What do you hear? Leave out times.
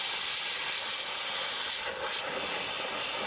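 Dry ice blasting nozzle running: a loud, steady hiss of compressed air and dry ice pellets striking bronze metalwork, stripping old paint from it.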